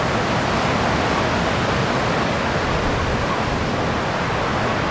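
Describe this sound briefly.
Loud, steady rushing noise, even and unbroken, with no distinct strikes or rhythm.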